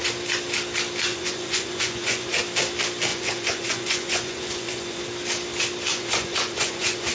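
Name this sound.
rag wiping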